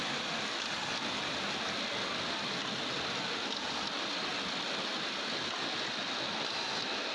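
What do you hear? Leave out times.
Steady din of garment-factory sewing machinery: an even, unbroken hiss with no distinct strokes or rhythm.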